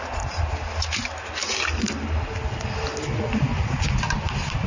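Scattered light clicks and taps of a new camshaft position sensor being pushed into its seat on the engine and its retaining nut fitted, the loudest tap about two seconds in.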